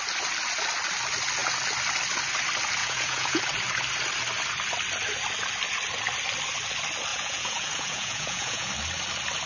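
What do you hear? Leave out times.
Small creek running steadily over rocks, a continuous rushing and trickling of water.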